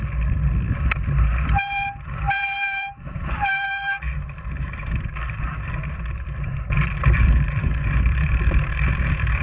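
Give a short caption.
A fat bike's knobby tyres rolling over a packed snow trail, heard as a loud, steady rumble through a camera mounted on the bike.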